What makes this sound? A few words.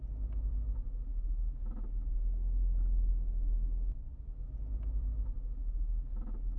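car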